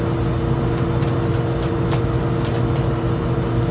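A deck of tarot cards being shuffled by hand, faint soft clicks of the cards, over a steady low electrical hum.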